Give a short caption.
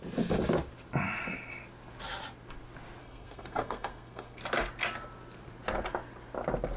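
Scattered clicks and knocks of hands handling small computer gear on a desk while a FreHD hard-drive emulator board is switched on, over a steady low hum.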